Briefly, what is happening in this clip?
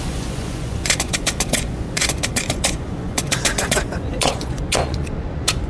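A rapid, irregular series of sharp clicks and snaps, some in quick clusters.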